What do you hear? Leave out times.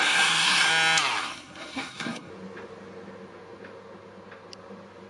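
Small handheld rotary tool running at high speed with an abrasive bit held against a cast aluminium motorcycle wheel hub, a steady whine with a faint grinding hiss.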